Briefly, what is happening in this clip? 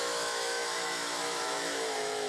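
Pickup truck's engine running hard at full throttle, pulling a weight-transfer sled in a truck pull.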